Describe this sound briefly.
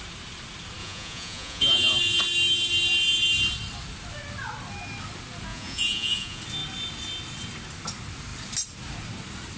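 Steady rumble of street traffic.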